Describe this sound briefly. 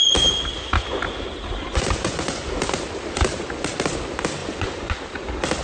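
Aerial fireworks shells bursting in quick succession: a dense run of sharp bangs and crackles.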